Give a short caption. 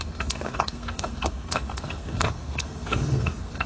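2021 Jeep Wrangler's hazard-light flasher ticking in a steady, even run, over a low steady hum. The hazards are on as the smart-key programming procedure requires.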